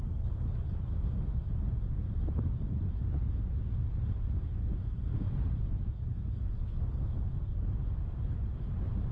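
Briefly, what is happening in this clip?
Steady low wind rumble on the microphone of a bicycle-mounted action camera while riding, mixed with the hum of the tyres rolling on asphalt.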